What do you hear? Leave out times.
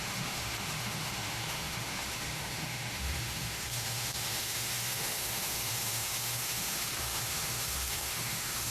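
Potato chunks frying in spiced oil in a nonstick wok.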